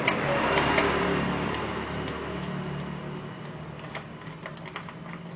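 Small plastic clicks and rustling as a wiring connector is pushed onto a motorcycle's voltage regulator-rectifier and its wires are handled, over a low steady hum.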